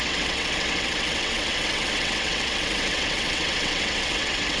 Sound effects > Other mechanisms, engines, machines
clip auto (12)
Toyota, Auto, Avensis